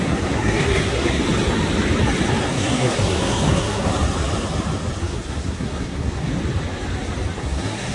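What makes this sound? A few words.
ocean surf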